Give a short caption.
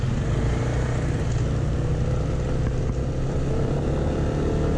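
Yamaha NMAX 155 scooter's single-cylinder engine pulling away under throttle.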